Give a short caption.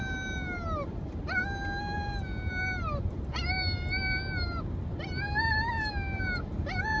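Puppy howling.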